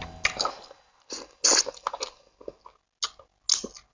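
Close-up mouth sounds of chewing a mouthful of catfish pepper soup and starch: a string of short, irregular wet smacks and clicks, the loudest about halfway through and again near the end. A low hum fades out in the first half second.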